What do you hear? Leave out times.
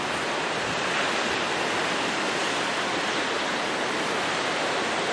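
Steady rushing noise of ocean surf and wind, with a few faint clicks scattered through it.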